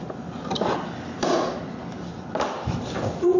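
A micrometer being handled and set down into its foam-lined wooden case: a few separate knocks and clicks of metal against wood, the loudest near the end.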